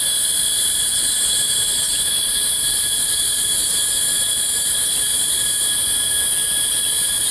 油茶園, 五城村 Yuchih Township - early morning
Cicada sounds, Birds called, early morning
Zoom H2n MS+XY +Spatial audio
Nantou County, Yuchi Township, 華龍巷43號